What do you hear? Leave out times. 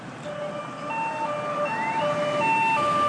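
Two-tone siren on an approaching motorcycle.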